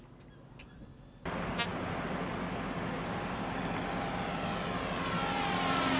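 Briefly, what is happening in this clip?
ScanEagle drone's small engine and propeller buzzing as it flies in toward the SkyHook recovery rope.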